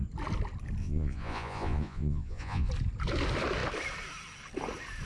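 Water splashing and sloshing around a kayak, with scattered knocks and clatter, and a longer splash about three seconds in.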